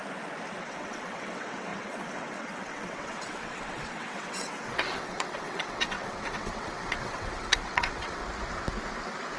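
Steady rush of flowing water. From about four and a half seconds in, a few sharp clicks and taps sound over it for several seconds.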